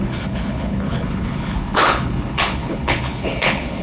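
A glass baking dish of cake batter knocks sharply on a table about two seconds in as it is handled and set down, followed by three lighter clicks.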